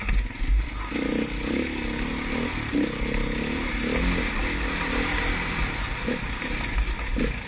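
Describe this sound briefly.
Enduro motorcycle engine heard from an on-bike camera, revving up and easing off again and again under the rider's throttle.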